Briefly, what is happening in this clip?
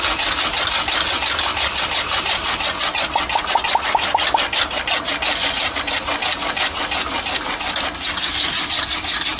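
Small electric motor driving a miniature model grain machine for paddy rice, with a rapid, steady mechanical rattle.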